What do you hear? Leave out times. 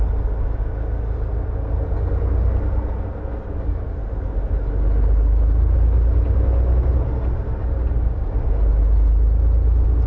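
Heavy truck's diesel engine and road noise heard inside the cab while driving.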